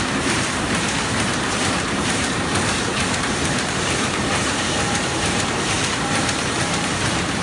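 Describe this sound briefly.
New Star YFMA-1050G automatic film laminating machine running, feeding printed sheets through its rollers: a steady mechanical clatter with rapid ticking.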